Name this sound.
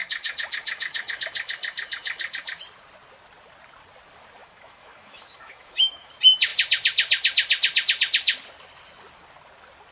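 bird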